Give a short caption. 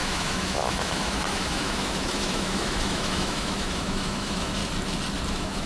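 00 gauge model steam locomotive and goods vans running along the track.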